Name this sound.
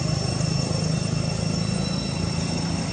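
engine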